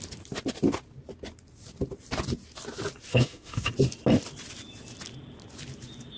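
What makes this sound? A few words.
bird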